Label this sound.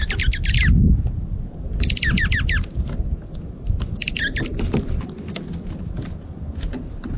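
songbird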